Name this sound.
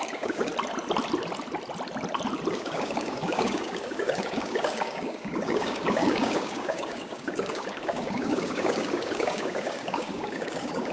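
aquarium water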